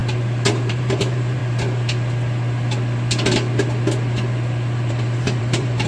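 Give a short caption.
Microwave oven running with a steady low hum while popcorn kernels inside pop now and then: irregular sharp pops, a few louder ones.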